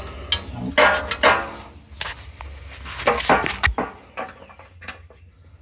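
Irregular metallic clinks and knocks of a socket wrench and fender hardware being handled while a motorcycle's rear fender is shifted to line up its bolt holes, with a few short ringing clinks.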